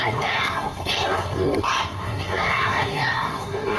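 Several children talking and shouting excitedly over one another in high voices.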